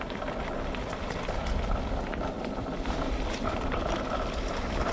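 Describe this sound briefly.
Mountain-bike tyres crunching and crackling over a loose gravel and stone track, under a heavy rumble of wind on the microphone at speed.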